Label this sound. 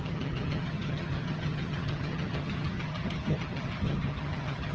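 crane engine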